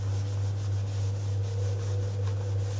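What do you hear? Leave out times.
Whiteboard eraser wiping marker ink off the board in faint, repeated strokes, over a steady low hum.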